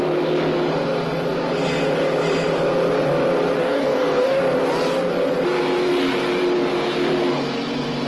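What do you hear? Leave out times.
A pack of motorcycles riding together, many engines running at once, their pitches shifting up and down as they rev and pass. It is heard as an old film soundtrack with the deepest bass missing.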